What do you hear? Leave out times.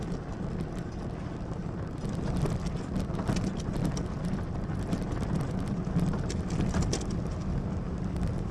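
Wind rumbling on the microphone of a fat-tyre electric bike's action camera, with the bike's 26x4 tyres crackling and ticking over a rough gravel trail.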